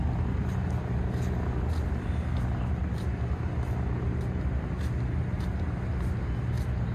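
Steady low rumble of distant engines and city traffic, with faint footsteps ticking about every half second.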